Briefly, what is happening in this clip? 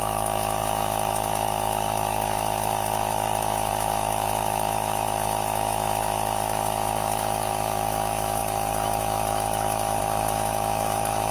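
Air pump running steadily with an even mechanical drone, supplying compressed air in place of boiler steam to a cutaway steam locomotive model.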